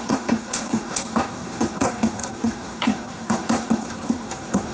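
Long fingernails tapping on a tablet's touchscreen, a quick uneven run of sharp clicks at about four a second.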